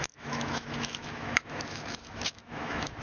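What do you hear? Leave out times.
Hands handling tape and plastic: electrical tape pulled off the roll and snipped with scissors around a sample bottle's lid, and a plastic bag crinkling as the bottle is wrapped, with scattered small clicks and knocks.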